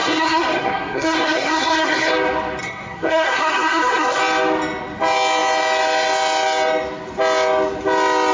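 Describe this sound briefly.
Diesel freight locomotive's multi-chime air horn sounded for a grade crossing, in a long run of long blasts with short breaks.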